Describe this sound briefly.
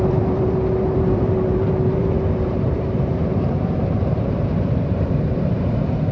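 John Deere 4240 tractor pulling a John Deere 300 corn picker through standing corn, its diesel engine and the picker's machinery running steadily, with a steady whine over them for much of the time.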